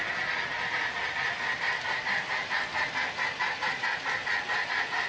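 HO-scale model train running on the layout, with a quick, even beat of about five a second over a steady high tone.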